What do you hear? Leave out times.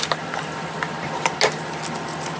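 Unboxing handling noise: a cardboard product box opened and plastic insert trays and packaging handled, giving irregular sharp clicks, taps and rustles over a steady hum.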